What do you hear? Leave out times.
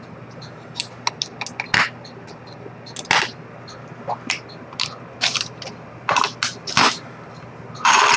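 Irregular small sharp clicks and taps, scattered singly and in short groups.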